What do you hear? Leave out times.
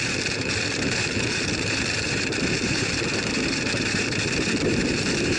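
Steady rushing of wind over the microphone of a bicycle-mounted camera, mixed with tyre and road noise as the bike rolls along a tarmac street.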